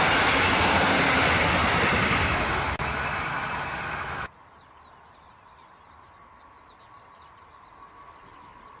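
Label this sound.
passenger train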